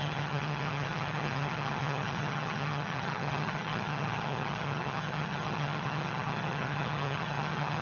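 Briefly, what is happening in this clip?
New Holland CX820 combine harvester working in standing wheat: a steady drone of engine and threshing machinery under load.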